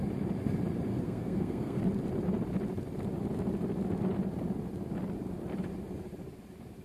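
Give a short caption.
BMW R1100RS boxer-twin engine running steadily while the motorcycle is ridden, heard from the rider's seat.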